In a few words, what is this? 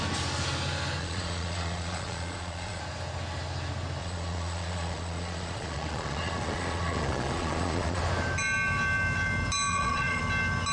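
crossing bell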